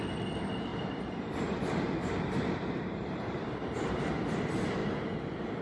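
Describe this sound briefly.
Subway train noise in a station.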